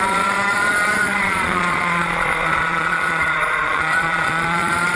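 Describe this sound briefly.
Onboard sound of a TAG Restricted kart's 125cc two-stroke engine racing.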